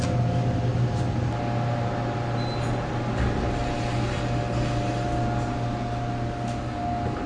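Elevator car travelling: a steady low hum with a fainter higher whine, which stops shortly before the end as the car arrives. A few light clicks near the start.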